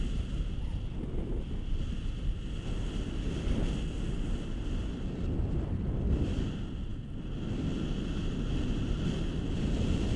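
Airflow of a paraglider in flight buffeting the camera's microphone: a loud, steady low rumble, with a faint steady high tone above it.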